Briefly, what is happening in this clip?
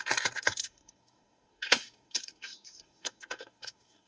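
Small screws being undone and lifted out of a laptop's plastic bottom case: bursts of quick, sharp clicks and light metallic rattles, with short pauses between them.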